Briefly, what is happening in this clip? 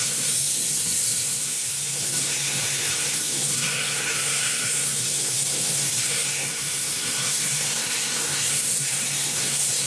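CNC milling machine cutting tough pitch copper with a 2 mm NS Tool DHR237R radius end mill spinning at 12,000 rpm, sprayed with oil mist. A steady hiss of the mist spray sits over a low running hum and a faint steady tone.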